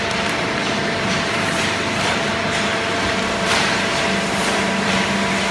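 Horizontal hydraulic waste-paper baler and its chain-plate feed conveyor running: a steady machine drone with several hum tones, the low hum growing stronger about four seconds in. Brief rustling swells come a few times as loose waste paper is tossed onto the conveyor.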